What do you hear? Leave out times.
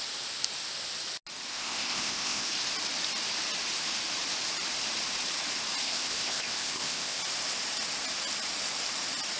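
Mountain stream running and splashing over rocks, a steady rush of water.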